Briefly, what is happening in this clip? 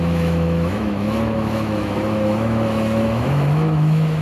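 Jet ski engine running under way, its pitch rising and falling again and again as the throttle is opened and eased, with water rushing under the hull.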